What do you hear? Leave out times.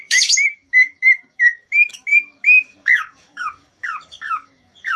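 Excited singing of a male cockatiel.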